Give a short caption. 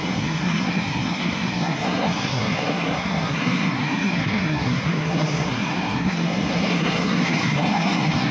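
Boeing F/A-18 Super Hornet jets taxiing at low power, their twin General Electric F414 turbofans giving a steady high whine over a low rumble. The sound swells somewhat as the jets roll past.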